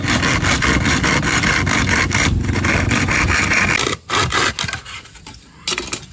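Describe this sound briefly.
Wood being sawn in three bouts of rapid, even strokes, with scattered knocks and taps in between.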